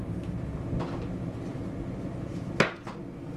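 Oracle card deck being handled on a tabletop: a few light taps and clicks, then one sharper knock a little under three seconds in.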